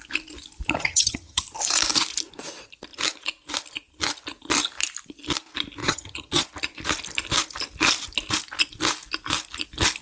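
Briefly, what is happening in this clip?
Close-miked chewing of food, a dense run of small wet clicks and crunches.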